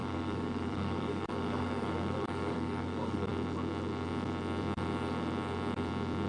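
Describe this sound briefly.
A steady, unchanging hum made of many steady tones.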